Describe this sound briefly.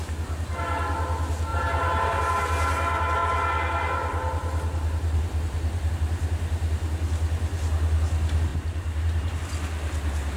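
Air horn of an approaching EMD SD40-2 diesel locomotive sounding a chord in long blasts.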